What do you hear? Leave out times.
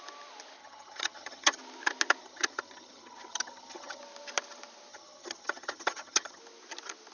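Irregular clicks, knocks and rustles of a stiff black plastic plant pot being handled, cut and bent into a cone by gloved hands on a table.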